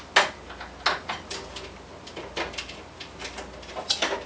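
Irregular sharp clicks and knocks of a screwdriver and hands working against a PC case's metal frame and case fan, as the fan is being unscrewed. The loudest knocks come about half a second in and again near the end.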